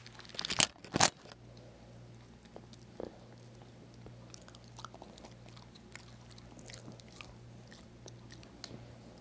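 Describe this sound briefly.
Cat biting and chewing a treat held in a hand.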